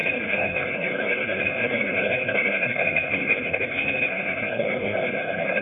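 Steady, unbroken background noise, a constant hiss with a higher band over a low rumble, with no distinct events.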